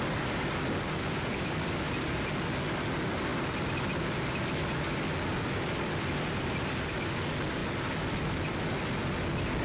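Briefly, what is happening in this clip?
Claas Dominator 98 VX combine harvester threshing rapeseed, its engine and threshing works running loud and steady under load, with the C450 rapeseed header cutting the crop close by.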